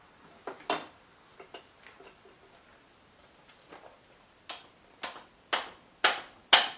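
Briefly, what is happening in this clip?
Hammer blows on steel at a mini excavator's arm pivot, driving the loose bushing back into place over a new pipe spacer: a few scattered taps.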